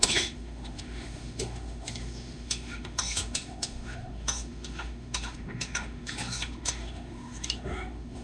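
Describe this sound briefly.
Metal utensils on a stainless steel spoon, with light clicks and scrapes scattered throughout as food is picked out of the spoon.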